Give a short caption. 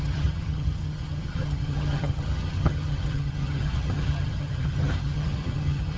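Steady low rumble.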